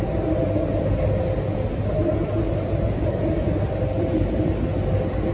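JR Hokkaido 733 series electric train standing at the platform, its onboard equipment giving a steady low rumble with a faint hum.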